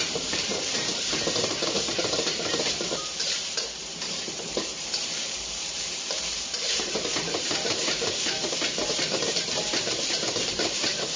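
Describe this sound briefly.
Fried rice sizzling in a hot wok as a metal spatula stirs and tosses it, scraping against the wok in quick repeated strokes.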